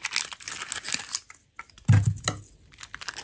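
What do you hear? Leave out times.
Printed candy wrapper being torn and peeled off a ball-shaped lollipop toy shell, crinkling in bursts. A few light clicks come first.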